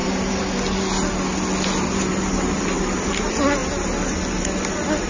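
Honeybee colony buzzing around an opened hive, a steady hum. A few light clicks near the end.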